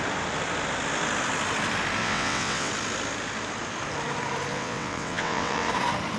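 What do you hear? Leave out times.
Street traffic: cars driving through an intersection.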